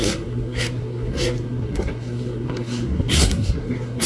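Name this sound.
scratch ticket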